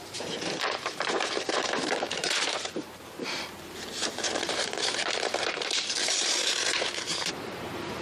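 A run of light knocks and rustles from books and papers being handled on a table, thickest in two spells with a quieter gap about halfway.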